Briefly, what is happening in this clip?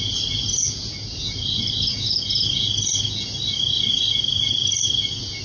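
Night insects calling: crickets trilling in short pulsed trains over and over.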